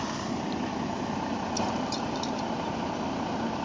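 Steady running of an idling truck engine, with a few faint light clicks in the middle.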